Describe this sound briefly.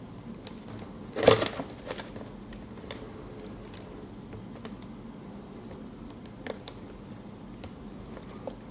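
Scattered plastic clicks and small knocks from the Corsair Type 4 PCIe power cable connectors being handled while their latches are tested.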